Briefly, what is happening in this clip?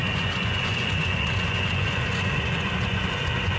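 An HO scale model freight train rolling past on the layout's track: a steady low rumble from the cars' wheels, with a few small ticks and a faint high whine that wavers slightly in pitch.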